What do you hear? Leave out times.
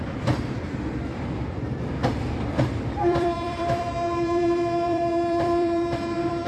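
Steel wheels of passing goods wagons knocking sharply over a rail joint, the knocks often in quick pairs as each bogie's axles cross, over a steady rumble of the rolling train.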